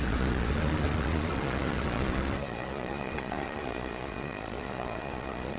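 Subway train running, heard from inside the car: a steady low rumble and rattle. About halfway through it cuts to quieter station ambience carrying a faint steady high tone.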